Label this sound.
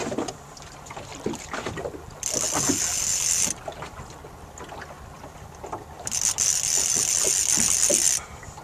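fishing reel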